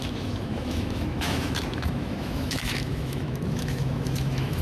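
Steady low background hum of a supermarket interior, with a few short clicks and knocks about one and a half and two and a half seconds in.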